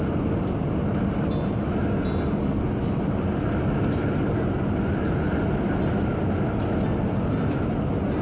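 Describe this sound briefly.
Truck engine and tyre noise heard from inside the cab while driving at motorway speed, a loud, steady rumble.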